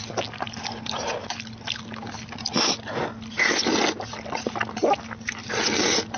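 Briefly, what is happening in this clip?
Close-miked slurping and wet chewing of spicy noodles.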